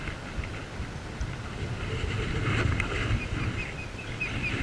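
Adult osprey giving a rapid run of short, high whistled alarm calls, starting about halfway through, while its nest is being disturbed. Under the calls is a low steady rumble.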